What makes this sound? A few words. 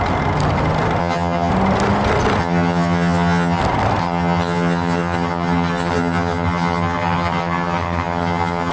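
traffic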